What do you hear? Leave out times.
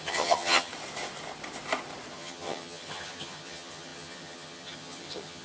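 Cardstock gift box being handled and folded shut by hand.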